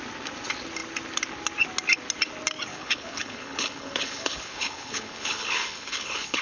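A spoon clinking and scraping against a wok while stirring squid in simmering broth: a run of sharp clicks from a second or so in, over a steady hiss of bubbling.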